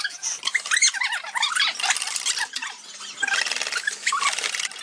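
Wire whisk beating a cream mixture in a stainless steel bowl, the wires scraping and squeaking against the metal in quick strokes.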